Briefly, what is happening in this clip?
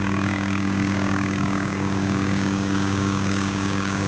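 MD 500 helicopter hovering close overhead: steady rotor and turbine noise with a low hum.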